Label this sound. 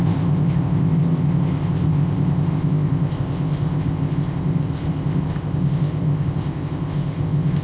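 hum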